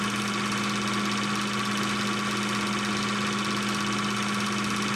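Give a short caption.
A 16mm film projector running: a steady mechanical whir with a constant hum that does not change.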